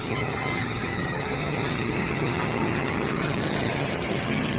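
Road traffic: a small motorcycle's engine running as it draws nearer along the road, growing louder toward the end.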